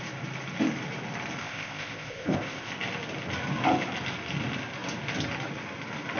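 Sweet-potato cutlets sizzling quietly as they shallow-fry in a little hot oil in a pan, with a few faint taps and scrapes as they are turned and moved.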